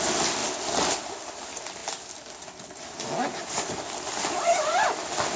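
Nylon tent fly fabric rustling as it is handled and turned over, with a sharp knock about half a second in.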